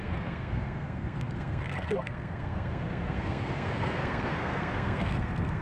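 Wind rumbling on the microphone over water washing around a small boat at sea, with one short rising squeak about two seconds in.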